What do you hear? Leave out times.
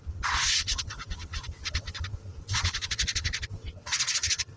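Airbrush spraying thinned paint at about 20–30 psi.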